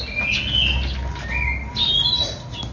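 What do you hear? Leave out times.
Small birds chirping: several short, high calls, some sliding in pitch, over a low steady rumble.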